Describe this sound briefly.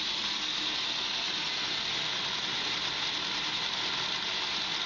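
13-inch drill press converted to a milling machine, running steadily with its mill cutter working along the top of a metal T-slot.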